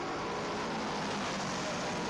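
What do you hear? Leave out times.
Racing go-kart engines running hard as several dirt karts race past, a dense wavering buzz of small engines that stays loud throughout, close to overloading the recording.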